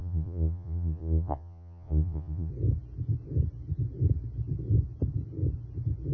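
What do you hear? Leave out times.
Pericardial friction rub heard through a stethoscope: short scratchy strokes repeating in a steady rhythm with the heartbeat over a low hum.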